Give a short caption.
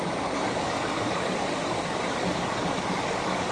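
Shallow mountain stream running over boulders and stones.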